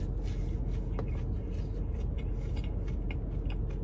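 Chewing a crispy, flaky deep-fried pie crust: a bite, then faint scattered crunches, over a steady low rumble inside a car.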